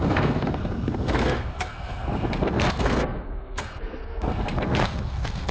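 Stunt scooter wheels rolling fast down a wooden ramp, under a heavy rumble of wind on the camera microphone, with a few knocks. About three seconds in, the rolling noise thins out for about a second, then comes back with a knock.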